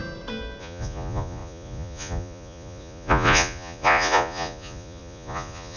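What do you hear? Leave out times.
Kitchen knife and glass bowl clinking and knocking on a wooden cutting board as candied chestnuts are handled.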